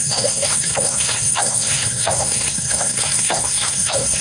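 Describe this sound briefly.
Night insects keep up a steady high-pitched chorus.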